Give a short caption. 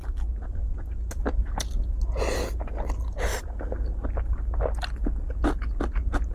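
Close-miked eating: a person biting and chewing braised pork belly and rice, wet chewing with many short sharp mouth clicks and smacks. A steady low hum runs underneath.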